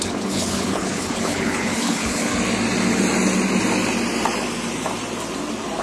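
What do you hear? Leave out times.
Stone on stone.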